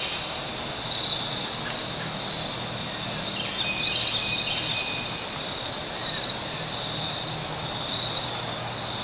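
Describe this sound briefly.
A steady chorus of insects.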